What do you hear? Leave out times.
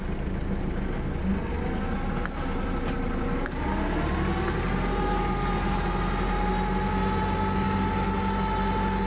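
Tractor engine running steadily under load, heard from inside the cab, with a steady whine over its drone.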